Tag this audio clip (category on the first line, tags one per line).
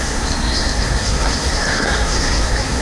Soundscapes > Nature
modified-soundscape
sound-installation
nature
data-to-sound
phenological-recording
natural-soundscape
Dendrophone
alice-holt-forest
raspberry-pi
field-recording
artistic-intervention
weather-data
soundscape